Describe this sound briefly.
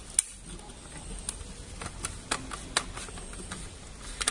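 Scattered small sharp clicks and ticks, a few louder than the rest, from a screwdriver working the screws out of a Tenda F3 router's plastic case.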